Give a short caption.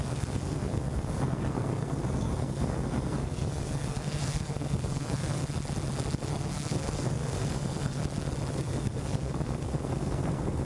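Drone's motors and propellers humming steadily in flight, heard through the camera on board, with wind noise on the microphone.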